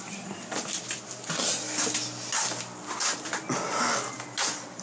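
Irregular knocks and rustles from a phone being carried and handled, about one a second, over a faint steady low hum.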